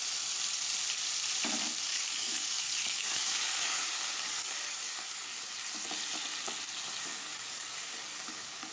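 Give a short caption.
Onion paste sizzling hard in hot mustard oil in a steel pan, the fresh wet paste spitting as its moisture boils off in the oil.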